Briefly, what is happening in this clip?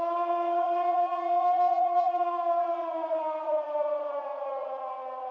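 A loud siren wailing.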